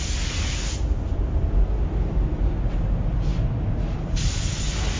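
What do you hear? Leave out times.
Pneumatic paint spray gun hissing in passes as the trigger is pulled and released.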